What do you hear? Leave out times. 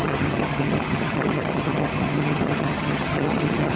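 Wind buffeting the microphone on a moving ship's open deck in irregular gusts, over a steady rush of sea water.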